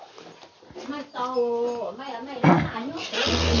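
A person's voice talking, then a loud rustling burst of noise in the last second or so.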